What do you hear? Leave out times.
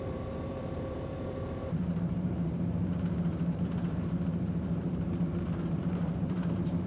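Steady running noise heard from inside a passenger train carriage: a hum with a few fixed tones over a rumble.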